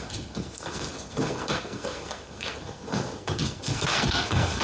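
Two German Shorthaired Pointers moving about on a wooden floor and a wooden board: irregular taps and scuffs of paws and claws, loudest about four seconds in.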